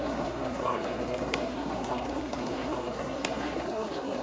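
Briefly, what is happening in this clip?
Reef aquarium's water circulation: a steady trickle of moving water over a low, steady hum.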